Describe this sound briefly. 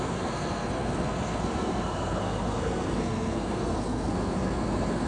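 Jet airliner's engines running at idle close by.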